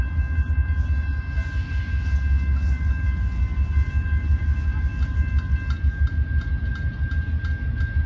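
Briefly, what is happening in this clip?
A train approaching in the distance: a steady low rumble.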